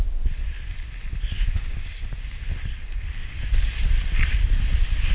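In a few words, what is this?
skiing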